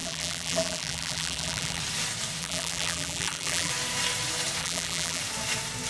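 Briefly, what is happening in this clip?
Sliced pork sizzling and crackling steadily in a frying pan, stirred with cooking chopsticks.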